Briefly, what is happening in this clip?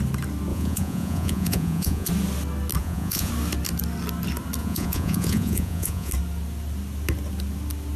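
Lock pick and tension wrench working in the keyway of a brass Abus 83/40 padlock, rocking the pins: irregular sharp metallic clicks and ticks, a few much louder than the rest, over a steady low hum.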